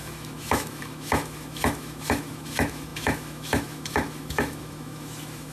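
Chef's knife slicing a pheasant back (dryad's saddle) mushroom on a wooden cutting board: about ten crisp strokes, roughly two a second, stopping about four and a half seconds in. The knife goes right through with ease, the sign of tender, non-woody mushroom flesh.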